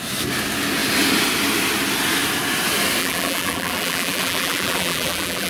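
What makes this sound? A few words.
RC car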